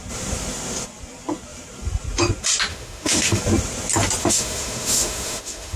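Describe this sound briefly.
Handling noise of a Onewheel GT being assembled.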